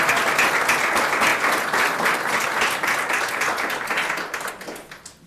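An audience applauding, many hands clapping together. The applause dies away about four and a half seconds in.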